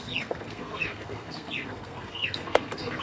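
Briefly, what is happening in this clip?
Ducklings peeping constantly, a rapid stream of short, high, falling chirps.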